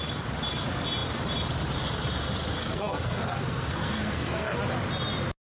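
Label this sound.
street traffic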